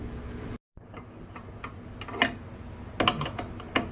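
Open-end wrench clicking and clinking against the nuts on a bandsaw table's mounting bolts as they are tightened: irregular sharp metallic clicks, more frequent in the second half. The sound drops out completely for a moment just under a second in.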